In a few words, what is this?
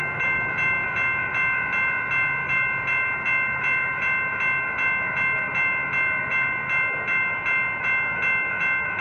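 passing train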